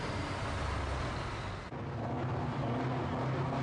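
Scania V8 truck engines running loud through open exhaust pipes. About two seconds in, the sound cuts abruptly to another Scania V8 truck driving through a tunnel.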